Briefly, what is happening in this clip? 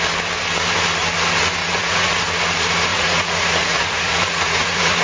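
A 434 cu in small-block Chevrolet V8 racing engine running steadily on an engine dyno.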